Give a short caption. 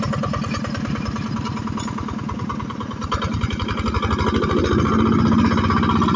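Yanmar YA80 8-horsepower single-cylinder diesel engine, on a hand tractor converted to a four-wheel ride-on tractor, running under way with an even, rapid beat. It grows fainter as the tractor moves off.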